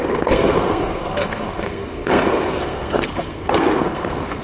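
Tennis balls struck by rackets during a doubles rally: three sharp hits about a second and a half apart, each echoing, with fainter ticks between them.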